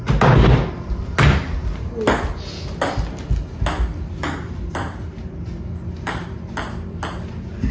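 A single hard knock about half a second in, then a celluloid ping pong ball bouncing with about eleven light, sharp pings, roughly one every half to one second.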